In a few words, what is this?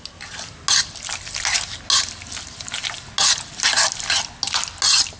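spoon stirring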